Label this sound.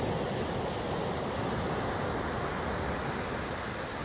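ocean waves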